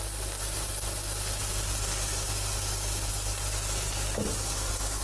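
Zucchini and cherry tomatoes frying in oil in a pan, a faint, steady sizzle as the tomatoes sear.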